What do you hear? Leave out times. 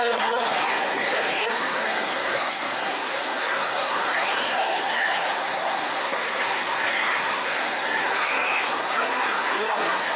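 Pond fountain jets splashing into the water, a steady rush, with scattered distant voices of children and adults over it.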